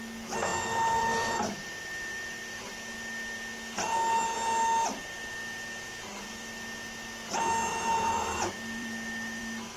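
JGAurora A7 3D printer's stepper motors whining in three bursts of about a second each, a few seconds apart, with a faint steady hum in between, as the printer runs its hardware auto bed-leveling with its induction sensor and three Z motors.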